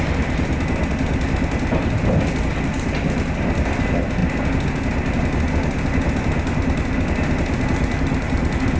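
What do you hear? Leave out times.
Inside the carriage of an electric commuter train (elektrichka) that is running: a steady rumble and rattle from the carriage and wheels, with a faint high whine held on one pitch.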